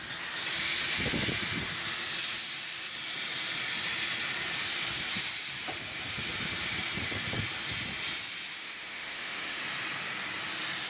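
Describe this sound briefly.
Rotary beer bottle filling machine running.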